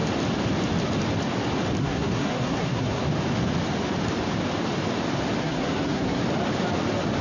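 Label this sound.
surf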